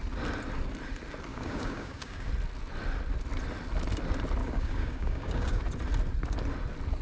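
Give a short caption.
Mountain bike riding fast down a dirt singletrack.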